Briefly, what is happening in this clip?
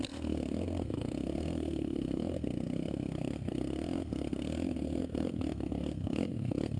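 Kawasaki KLX150's single-cylinder four-stroke engine running under load as the dirt bike rides a rough trail.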